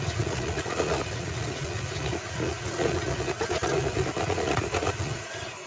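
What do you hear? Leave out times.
Electric hand mixer running at medium-high speed, its beaters whirring through eggs and creamed butter and sugar.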